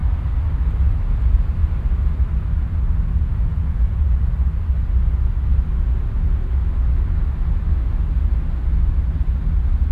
Düsseldorf, Hofgarten, Weyhe Passage
Mittags im parkverbindenen Fussgängertunnel, Schritte und durchrollende Fahrradfahrer. Darüber das Rauschen des Strassenverkehrs.
soundmap nrw: social ambiences/ listen to the people - in & outdoor nearfield recordings
21 August 2008